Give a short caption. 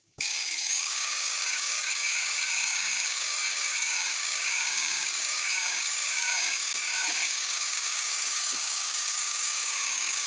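Angle grinder running with a steady high whine as its disc grinds into a steel machete blade.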